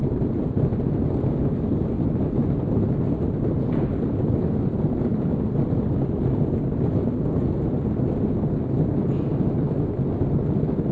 Ovada, Woodins Way, Oxford - sound installation
sound installation by Zimoun, during audiograft festival, Oxford
(Sony PCM D50, OKM2)